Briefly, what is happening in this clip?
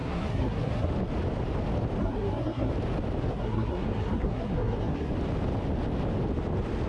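Steady wind rush on the microphone over the even engine and road noise of a Triumph Tiger 1200 motorcycle cruising at motorway speed.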